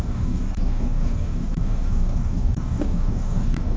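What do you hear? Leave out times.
A steady low rumble, with faint rubbing of a kneaded eraser on drawing paper as it lifts charcoal off a dark square.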